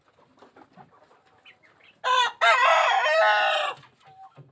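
A rooster crows about two seconds in: a short first note, then one long held note lasting over a second.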